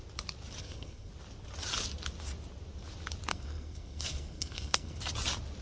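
Footsteps through dry fallen leaves on a forest floor: a rustling swell with each step, about one a second, with scattered sharp clicks of small twigs.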